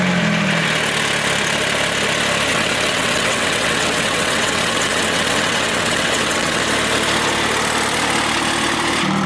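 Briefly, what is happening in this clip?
Porsche 997.2 GT3 RS's 3.8-litre flat-six just after start-up.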